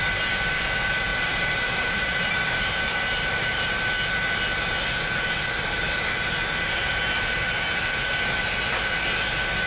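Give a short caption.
Steady drone of a running biomass-fired boiler plant's fans and motors, with a constant high whine over it.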